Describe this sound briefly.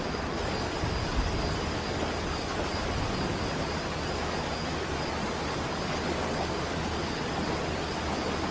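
Waterfall: a steady rush of falling water.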